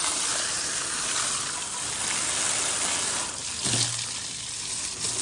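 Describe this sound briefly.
Water spraying from a garden hose nozzle onto an air-conditioner evaporator coil, rinsing foaming coil cleaner out of the fins: a steady hiss and splatter.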